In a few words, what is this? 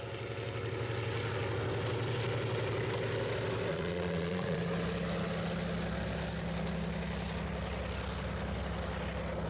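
diesel locomotive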